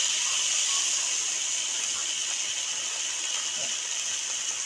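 Water poured from a jug into a hot kazan of fried meat, carrots and onions: the hot oil hisses and steams steadily as the water boils up, easing slightly toward the end.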